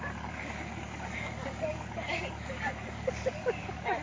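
A small motorboat's engine runs with a steady low hum, with faint voices in the distance.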